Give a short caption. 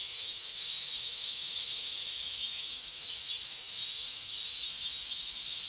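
Cicadas shrilling in a steady high-pitched chorus with a pulsing beat.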